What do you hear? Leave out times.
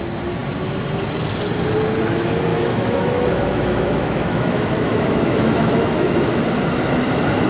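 JR Central 311 series electric train, two sets coupled, pulling away and accelerating past the platform. Its inverter and traction motors whine in several tones that rise steadily in pitch over the rumble of the wheels, growing louder as the cars pass.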